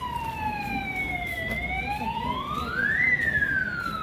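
A siren wailing, its pitch sliding slowly down, then rising about halfway through and falling again near the end.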